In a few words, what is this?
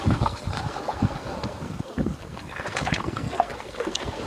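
ocean waves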